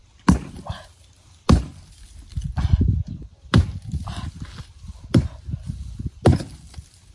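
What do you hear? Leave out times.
Small axe chopping into a dead log.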